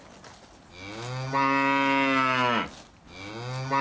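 A cow mooing twice: two long, loud moos about a second apart, each swelling in and then held steady.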